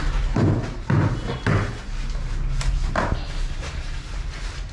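Sharp knocks and clinks of metal diesel-pump parts and tools being handled: three strong knocks about half a second apart, then two fainter ones about three seconds in, over a steady low hum.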